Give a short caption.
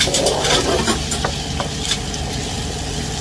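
Chopped onion sizzling in vegan butter in a nonstick frying pan, stirred with a wooden spoon that scrapes and taps irregularly against the pan.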